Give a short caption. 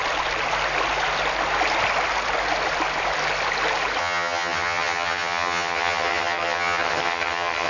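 A stream running over rocks: a steady rushing of water, with a faint low hum underneath.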